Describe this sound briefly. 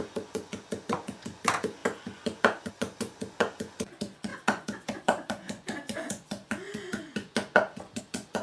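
Meat mallet pounding a pork cutlet through plastic film on a wooden cutting board.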